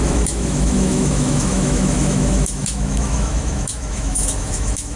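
About five small sharp clicks as a motorcycle handlebar switch is worked and multimeter test probes are handled against its wires, two of them close together near the middle, over a low steady background hum.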